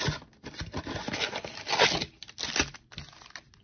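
A cardboard trading-card blaster box being torn open and its foil-wrapped card packs pulled out: a run of tearing and crinkling rasps, quieter near the end.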